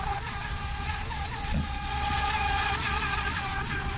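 Brushless electric motor of a DEERC 17-inch RC speedboat running at speed, a steady high whine that wavers slightly in pitch over a low rumble. A single short thump comes about two seconds in.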